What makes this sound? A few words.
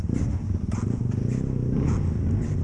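motorcycle engine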